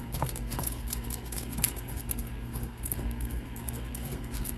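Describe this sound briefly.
Pencil eraser rubbing back and forth over the copper traces of a 1982–85 Chevrolet S10 gauge cluster's flexible printed circuit board, giving many small irregular scratchy clicks over a low steady hum.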